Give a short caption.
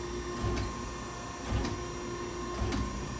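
Okamoto 1632 DX hydraulic surface grinder running its automatic cycle on a spark-out pass at zero downfeed: a steady machine hum from the spindle and hydraulics.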